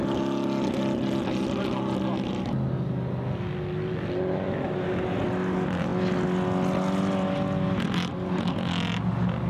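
Porsche 550 Spyder's 1500cc four-cam flat-four engine running as the car drives along. Its pitch drops about two and a half seconds in, then climbs slowly through the middle before changing again near the end.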